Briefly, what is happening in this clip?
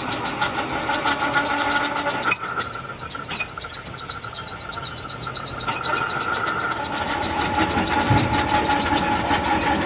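Pillar drill press boring bolt holes through the flange of a cast truck wheel hub: a steady machine run with a held cutting squeal, loud in three long stretches with quieter gaps between.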